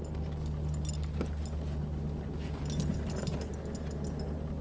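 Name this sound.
dog in snow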